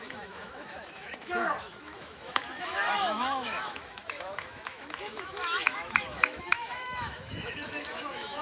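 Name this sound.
softball bat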